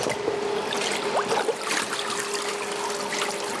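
Papermaking mould and deckle dipped into a vat of watery pulp and lifted out, water splashing and trickling off the screen back into the vat in many small drips.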